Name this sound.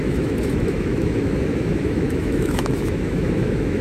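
ambient noise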